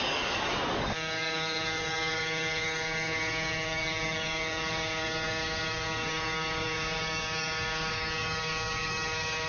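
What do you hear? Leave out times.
Vehicle noise at highway speed.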